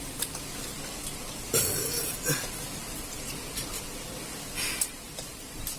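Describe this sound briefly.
Someone eating rice pulao by hand, with frequent short wet clicks of chewing and lip-smacking and fingers working the rice on a plastic plate, over a steady fan hum.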